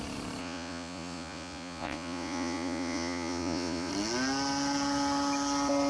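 Parkzone Archer II radio-controlled model plane's electric motor and propeller droning in flight. The drone climbs in pitch a little after four seconds in as the throttle is opened, holds steady, then cuts off just before the end as power is pulled for a glide. A single sharp click about two seconds in.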